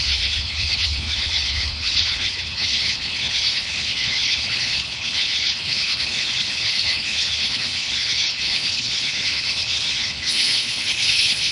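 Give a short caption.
A chorus of night insects chirping in a steady, fast pulsing rhythm.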